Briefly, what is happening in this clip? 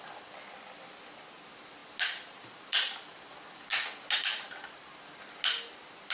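Two battle spinning tops clashing as they spin against each other in a plastic stadium.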